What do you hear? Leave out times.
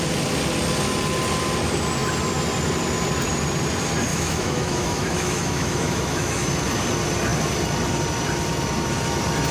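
Mercedes-Benz O345K articulated bus under way, its OM447hLA diesel engine and Voith DIWA automatic transmission running, with the exhaust burst.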